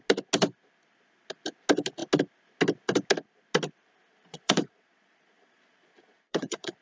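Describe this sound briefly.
Computer keyboard typing.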